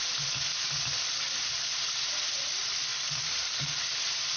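Butter melting and sizzling in a stainless steel pot with a steady hiss, while a spoon pushes the pat around and knocks softly against the pan a few times. It is the butter being melted to start a gravy.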